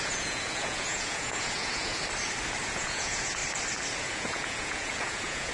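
Steady rush of a nearby stream and waterfall, with light footsteps on a dirt path and a few faint bird chirps.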